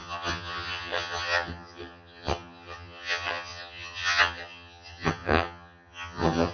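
Handling and opening a box of 2015 Panini Prizm Football trading card packs: irregular short crinkles, rustles and taps of cardboard and foil wrappers. The sounds thin out near the end.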